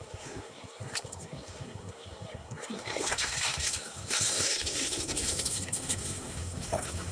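Shallow lake water splashing and trickling around a husky's legs as it wades among the shoreline rocks, with faint scattered ticks; the water noise grows louder for a couple of seconds around the middle.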